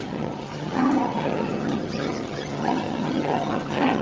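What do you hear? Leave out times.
Many pigs grunting together, their calls overlapping without a break.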